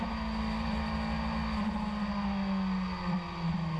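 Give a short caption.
BMW S1000RR's inline-four engine heard onboard at track speed. Its pitch rises and falls with the throttle and steps abruptly a few times at gear changes.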